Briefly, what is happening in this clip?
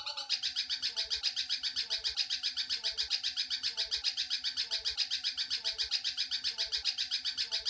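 Looped birdsong training track for long-tailed shrikes, built from a Eurasian tree sparrow's long chattering ('gereja nyerecet panjang') and a 'kuntilanak' call.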